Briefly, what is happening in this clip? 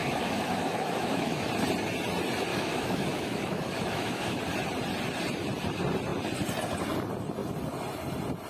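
Indian Railways express train hauled by an electric locomotive running through a station at speed: a loud, steady rush and rumble of coach wheels on rail and moving air.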